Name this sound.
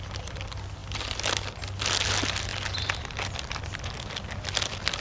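paper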